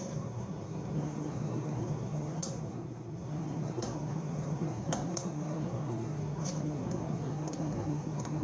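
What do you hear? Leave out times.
Horizontal boring machine running with a steady mechanical hum, with a few sharp clicks of tooling being handled.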